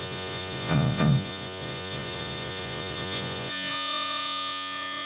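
Two sharp metal clinks as a router bit and collet wrench are handled, over a low steady hum. About two-thirds of the way in, a CNC router spindle's steady high-pitched whine with many overtones sets in abruptly.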